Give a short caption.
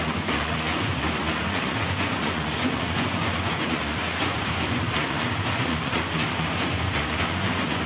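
A large ensemble of frame drums played together, a loud, continuous, dense rhythm of drum strokes.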